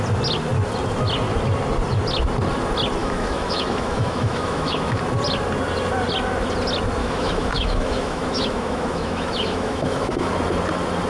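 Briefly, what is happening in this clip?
Honeybee colony buzzing from an open hive, a steady hum.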